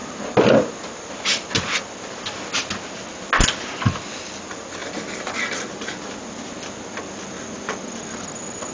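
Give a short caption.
Irregular knocks, clanks and short scraping noises of hands and tools working on an air conditioner's outdoor unit, coming in clusters with quiet gaps between. A faint steady high tone runs underneath.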